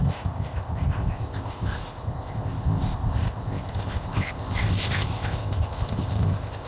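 Dogs moving about close by, with short dog sounds and light clicks, over a steady low rumble of wind on the microphone.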